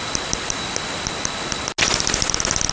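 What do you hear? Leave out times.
Brown long-eared bat calls heard as rapid clicking.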